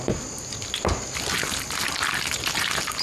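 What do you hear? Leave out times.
A steady high hum of forest insects.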